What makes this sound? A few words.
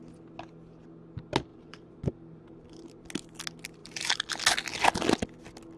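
foil wrapper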